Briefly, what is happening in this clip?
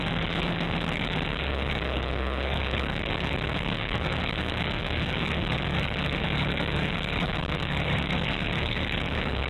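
Kawasaki Teryx4 800 side-by-side's V-twin engine running steadily while the vehicle drives along a dirt road, heard from inside the open cab over a steady noisy rush.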